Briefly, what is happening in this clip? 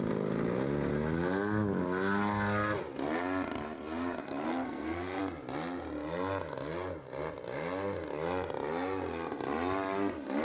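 DA-60 single-cylinder two-stroke gas engine of an 87-inch Extra 300 RC aerobatic plane, turning a 24x9 carbon propeller.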